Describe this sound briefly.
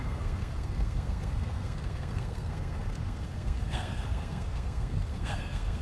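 Steady low rumble of a large fire burning.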